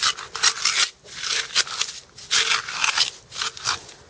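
Small metal hand trowel scraping and digging into gritty beach sand and gravel, an irregular run of short rasping strokes.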